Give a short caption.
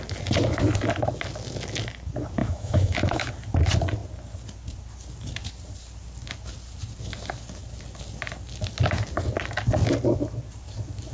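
Hands squeezing and crushing soft clumps of chalky white powder, making soft crunching and crumbling sounds in several spells with quieter pauses between.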